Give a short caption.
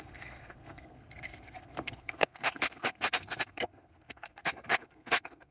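Lug nuts being run onto the wheel studs of a steel wheel with a hand tool.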